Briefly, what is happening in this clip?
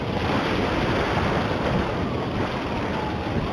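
Wind buffeting the microphone of a small camera carried aloft on a kite: a loud, steady rushing rumble that swells and eases in gusts.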